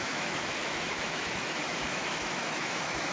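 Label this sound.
waterfall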